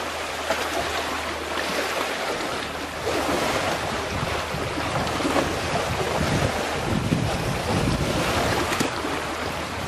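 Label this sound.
sea waves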